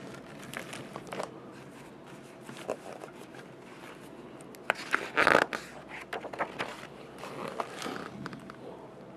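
Pages of a picture book being handled and turned: scattered light paper rustles and clicks, loudest as a page turns about five and a half seconds in.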